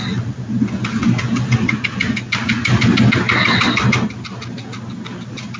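Paintbrush dabbed up and down, stippling blue paint along a torn-paper edge onto cardboard: faint quick taps, several a second. The taps are thickest from about two and a half to four seconds in, then trail off to scattered light taps.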